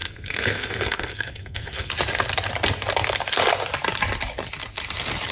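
Clear plastic packaging bags crinkling and rustling as hands handle them, with irregular crackles throughout.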